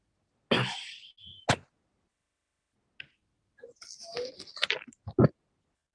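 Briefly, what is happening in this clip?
A few sharp clicks and short scratchy noises, with dead silence between them.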